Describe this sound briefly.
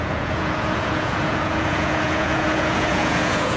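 Class 68 diesel-electric locomotive running light, with no train behind it, passing through.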